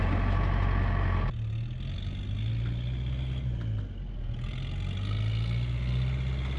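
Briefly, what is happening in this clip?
Farm tractor's diesel engine running as its front loader carries an aluminum rowboat.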